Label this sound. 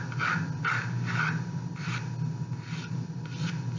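pencil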